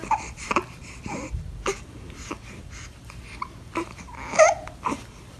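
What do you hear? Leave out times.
Newborn baby fussing.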